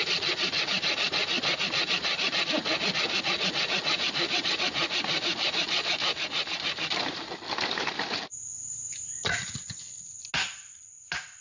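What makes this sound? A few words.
saw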